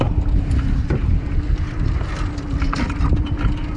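Wind buffeting the microphone on an inflatable boat in choppy water, with a steady low hum underneath. A few sharp clicks and knocks come from crabs being handled in a wire crab trap: one at the start, one about a second in, and two around three seconds in.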